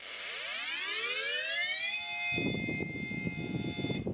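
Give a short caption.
Tornado warning siren: its steady wail cuts off.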